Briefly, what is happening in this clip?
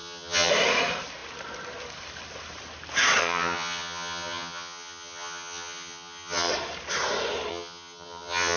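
Killer whales (orcas) blowing as they surface.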